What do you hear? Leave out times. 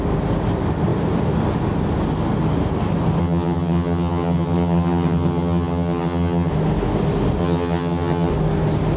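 Steady drone of engines on a car ferry at its berth: a low hum holding one pitch under an even rush of noise.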